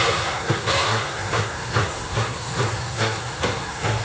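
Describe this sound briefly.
4-4-0 steam locomotive working past with its train.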